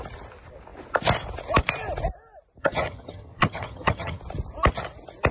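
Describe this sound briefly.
About a dozen gunshots fired singly and in quick pairs at an uneven pace by a competitor shooting a multigun stage.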